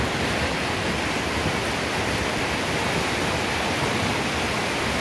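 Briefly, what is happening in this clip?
Hailstorm: a dense, steady roar of hail and rain pelting down, with no let-up.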